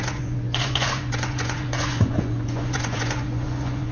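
Light, irregular clicks and short hisses over a steady low hum, with one sharper click a little over two seconds in.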